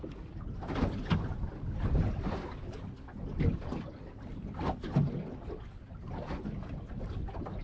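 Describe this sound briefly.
Wind buffeting the microphone on an open boat at sea, a constant low rumble, with irregular knocks and slaps scattered through it.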